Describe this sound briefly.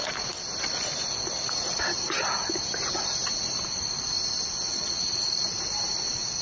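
A chorus of forest insects drones steadily in several high-pitched bands.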